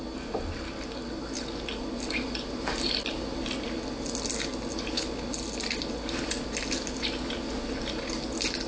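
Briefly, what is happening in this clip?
Close-miked wet mouth sounds of a person eating spicy noodles: irregular smacks and clicks of chewing and licking, over a steady low hum.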